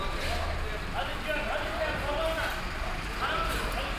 cologne, muelheim, berliner strasse, markt abbau
abbau des wochenmarkts am frühen nachmittag - lkw beladen, stände einräumen und abbauen, türkische kommunikationen
soundmap nrw: social ambiences/ listen to the people - in & outdoor nearfield recordings
27 August 2008